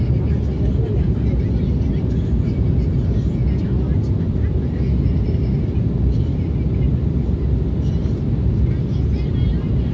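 Steady low rumble of engine and airflow noise inside the passenger cabin of an Embraer 190 jet airliner in flight.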